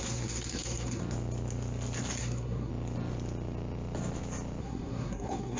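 Plastic packaging crinkling and rustling as a rolled canvas and bagged rhinestones are handled out of a cardboard box. The rustling is loudest at the start and again about one and a half seconds in, with a sharp tap about half a second in. A steady low hum runs underneath.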